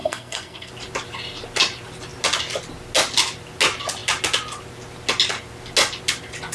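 Scattered light clicks and rustles, irregular and several a second, with a brief cat meow right at the start.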